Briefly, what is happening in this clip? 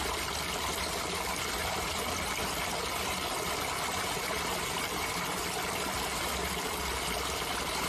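Creek water trickling and splashing steadily as it spills over a small rock ledge into a shallow pool.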